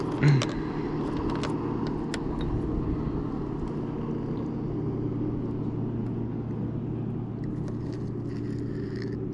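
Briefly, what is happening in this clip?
Steady low hum of an engine running nearby.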